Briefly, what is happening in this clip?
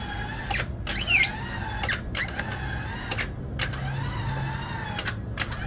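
Battery-powered tracked stair-climber climbing steps: its electric motor and gearbox whine steadily.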